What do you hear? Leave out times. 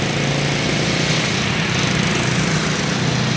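Road traffic.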